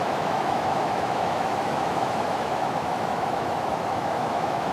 Soundscapes > Nature
blowing wind in forest
antenna, blowing, field-recoding, forest, gale, gust, gusts, nature, trees, wind